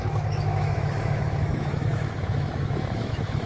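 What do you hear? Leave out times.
Diesel tractor engine running steadily under load, pulling a tine cultivator through the soil.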